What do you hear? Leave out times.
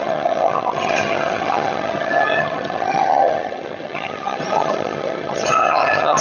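Wrestling arena ambience: indistinct voices of coaches and onlookers echoing in a large hall, with short high-pitched whistle blasts several times and scattered knocks and thuds.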